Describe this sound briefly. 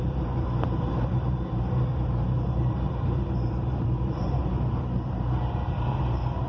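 Dubai Metro train running along the track, heard from inside the car: a steady low rumble with a faint steady hum.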